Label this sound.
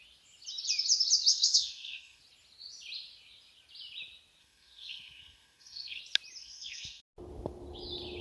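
birds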